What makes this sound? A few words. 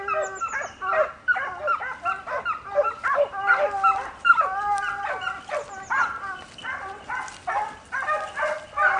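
dog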